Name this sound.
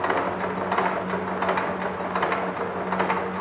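stationary engine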